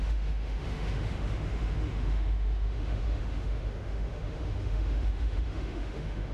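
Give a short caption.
Autorack freight cars rolling past at speed: a steady heavy rumble of steel wheels on rail, with repeated sharp clicks as the wheels cross rail joints.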